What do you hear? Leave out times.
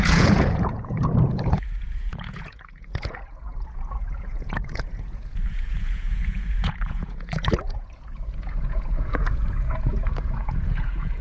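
Sea water sloshing and splashing over rocks, with wind rumbling on the microphone and scattered sharp splashes.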